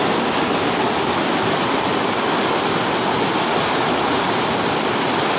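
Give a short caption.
Fast, swollen Jhelum River rushing over rocks and rapids: a steady, even roar of turbulent water.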